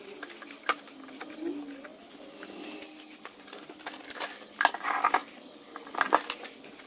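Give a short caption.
A disinfectant wipe rubbing and scrubbing over the plastic base of a SNOO bassinet.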